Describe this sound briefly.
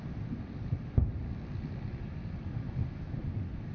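Distant aerial fireworks booming.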